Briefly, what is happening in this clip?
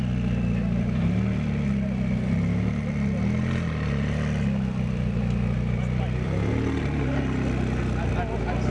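A McLaren 675LT's twin-turbo V8 idling steadily.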